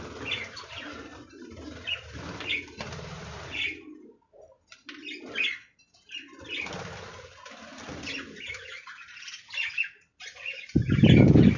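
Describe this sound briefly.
A flock of budgerigars chirping in short bursts.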